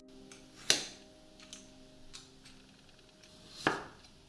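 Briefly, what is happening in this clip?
Chef's knife slicing through a peeled raw potato onto a wooden cutting board: four sharp knocks at uneven intervals.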